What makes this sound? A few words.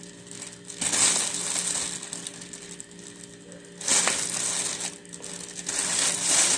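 plastic bag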